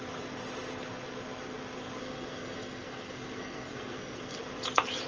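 A steady mechanical hum with a low, even tone, and a single sharp click about five seconds in.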